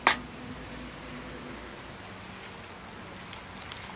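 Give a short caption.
Wooden spatula scraping and knocking against a metal frying pan as eggs and tomatoes are stirred, over faint sizzling.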